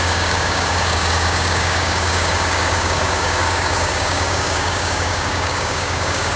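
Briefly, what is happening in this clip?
Heavy diesel engines of trucks and a crawler excavator idling steadily with a deep, even note.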